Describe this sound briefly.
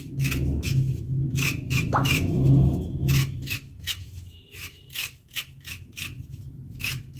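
Hands working a dry flour coating onto chicken pieces.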